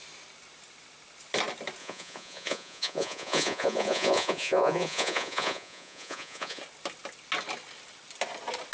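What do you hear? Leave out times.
Small diecast metal parts clinking against each other and the side of a plastic tub as they are handled and scrubbed in liquid paint stripper.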